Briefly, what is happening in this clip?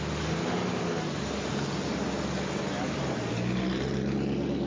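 Large straight-eight engine of a 1935 Duesenberg SJ Speedster running as the car drives off, its pitch rising and falling several times as the revs change.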